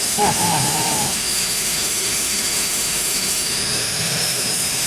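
TIG welding setup running: a steady hiss with a thin, high-pitched whine throughout.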